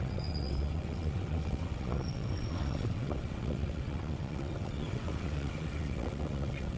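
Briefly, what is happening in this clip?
Road and engine noise inside a moving car: a steady low rumble with a haze of traffic sound and scattered small knocks and rattles.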